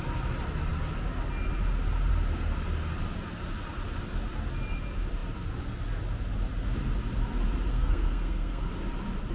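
Busy city street traffic: a steady low rumble of car and bus engines running and passing, with a faint high pip repeating about twice a second.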